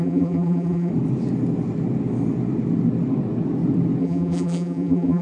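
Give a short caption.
Steady low machine hum made of several even tones.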